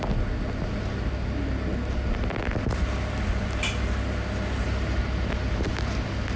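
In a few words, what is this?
pastry handling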